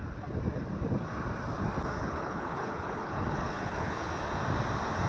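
Boeing 737-800's CFM56 jet engines running at taxi power as the airliner rolls along the runway toward the microphone, growing steadily louder, with a high fan whine coming in about one and a half seconds in.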